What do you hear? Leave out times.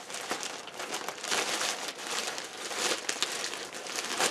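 A small package being opened by hand: its wrapping crinkles and rustles, with many irregular crackles.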